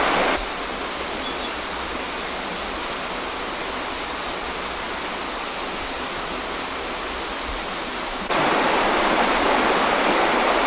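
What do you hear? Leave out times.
Steady rushing of a rocky forest stream, its level jumping up or down abruptly several times, with a few faint high chirps over it.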